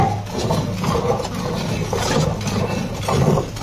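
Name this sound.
milking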